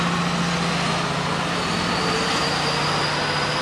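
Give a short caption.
BelAZ 75601 ultra-class diesel-electric haul truck driving past, its big diesel engine running as a steady, heavy drone.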